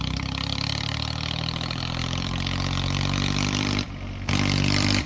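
Tractor engine running, its pitch rising slowly. The sound changes abruptly about four seconds in and cuts off suddenly near the end.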